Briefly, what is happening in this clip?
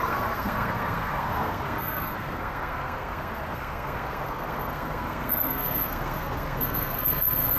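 Car driving along a city street: steady engine and tyre road noise.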